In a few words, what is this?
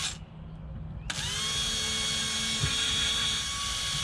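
drill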